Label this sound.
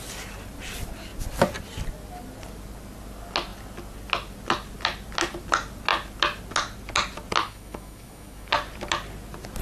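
pop-it toy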